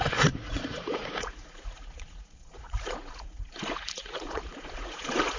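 Small waves lapping and washing on the shore of Pangong Lake, coming in soft swells every second or so, like surf on a beach. A sharp knock about half a second in.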